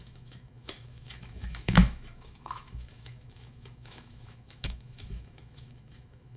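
Trading cards and rigid plastic toploaders handled on a tabletop: soft sliding and rustling with a few sharp plastic taps, the loudest about two seconds in.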